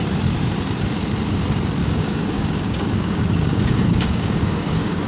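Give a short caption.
Steady low rumble of heavy diesel road-building machinery running at a road-paving site: a raised tipper truck, an asphalt paver and a road roller, with a few faint clicks.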